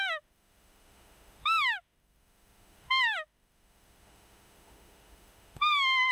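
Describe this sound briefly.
Elk mews.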